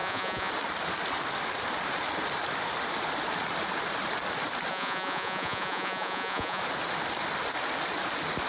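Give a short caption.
Shallow, rocky woodland stream flowing steadily over stones, an even rushing noise.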